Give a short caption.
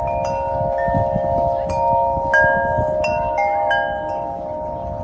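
Metal tube wind chimes ringing as the breeze strikes them. The tubes strike several times, and their clear tones sustain and overlap.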